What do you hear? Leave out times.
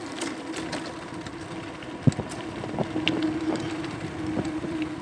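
An e-bike being ridden, heard close up: a steady electric motor hum with scattered rattles and knocks from the bike over the road.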